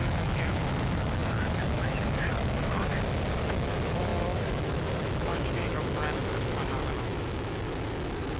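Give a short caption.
Soyuz rocket's liquid-fuelled first stage, four strap-on boosters and core engine, firing at full thrust as it climbs after liftoff: a steady, deep rumble. Faint voices come through over it.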